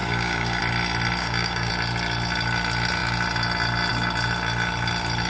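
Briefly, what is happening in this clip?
Electric vacuum pump running steadily, a hum with a fast, even pulse, holding a resin-stabilizing chamber near full vacuum against a slightly leaky lid seal.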